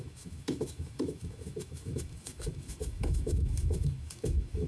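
Small screw being driven by hand with a screwdriver through a plastic RC-car axle housing into a nylon nut: a run of faint, quick clicks and scrapes from the tool and parts. Low handling bumps grow louder about three seconds in.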